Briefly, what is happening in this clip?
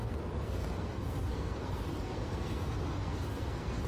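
Empty freight cars rolling across a steel truss railroad bridge.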